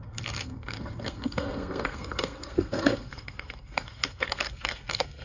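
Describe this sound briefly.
Plastic snack wrappers crinkling as they are handled.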